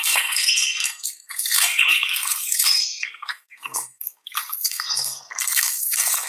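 Hands and bare feet squelching and splashing in shallow muddy water among water plants, in short, uneven bursts with sharp clicks between.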